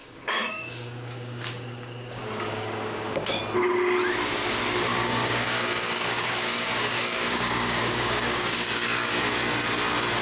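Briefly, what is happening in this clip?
An electric grinder's motor hums.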